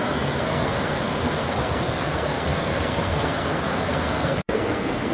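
Steady rushing of a rocky mountain creek's white water, with a momentary dropout to silence about four and a half seconds in.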